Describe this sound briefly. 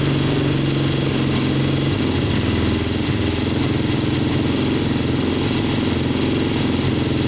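1973 Triumph Bonneville T120's 650 cc parallel-twin engine running steadily at idle as it warms up on its first run with newly fitted Wassel carburettors.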